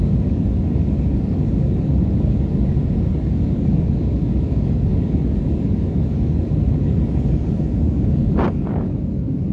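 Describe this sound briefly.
Steady roar of an Airbus A321's jet engines and rushing air, heard from inside the passenger cabin during the climb after takeoff.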